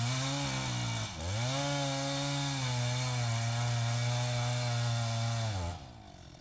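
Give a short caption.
Chainsaw cutting into a large tree trunk.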